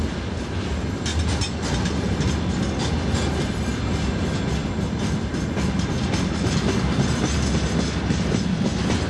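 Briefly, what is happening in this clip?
Container flat wagons of a freight train rolling past close by: steel wheels rumbling and clattering on the rails, with a constant run of clicks.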